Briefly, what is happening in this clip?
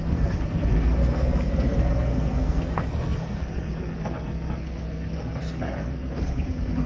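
Engine of a moving auto, heard from inside its cab.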